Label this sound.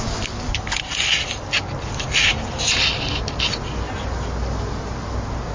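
pigeon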